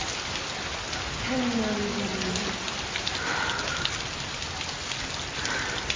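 Steady rain falling, with a short, faint voice sliding down in pitch about one and a half seconds in.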